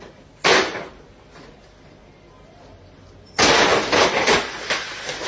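A single sharp crack about a second in. Then a loud stretch of crinkling and scraping with several sharp knocks: a paper bag with a cat inside skidding across a tile floor. It cuts off suddenly near the end.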